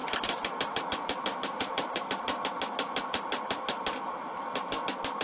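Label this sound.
hammer on anvil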